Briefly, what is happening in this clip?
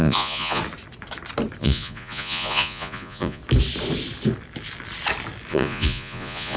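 Tarot cards being drawn off a deck and laid down one by one on a cloth-covered table: irregular soft flicks, slides and light taps of card stock.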